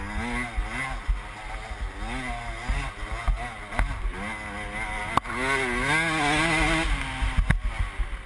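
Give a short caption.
Dirt bike engine revving hard and easing off over and over as it accelerates, shifts and slows around a motocross track.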